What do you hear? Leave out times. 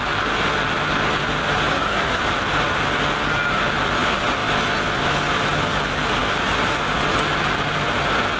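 Steady, loud industrial roar and hiss at a steel plant's continuous-casting ladle, with a faint low hum that comes and goes.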